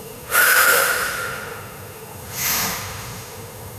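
A woman breathing deeply to recover after exertion. A long, loud breath starts about half a second in and fades slowly, and a shorter, quieter breath follows about two and a half seconds in.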